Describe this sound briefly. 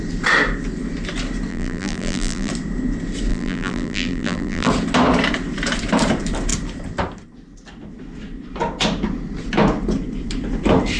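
Irregular knocks and clunks, about a dozen spread unevenly.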